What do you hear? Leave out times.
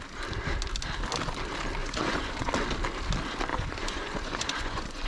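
Mountain bike riding over a rough, stony trail: the tyres crunch over stones while the bike gives frequent irregular clicks and rattles.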